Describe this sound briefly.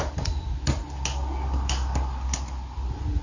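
Lock pick working the pins of a euro profile cylinder under tension.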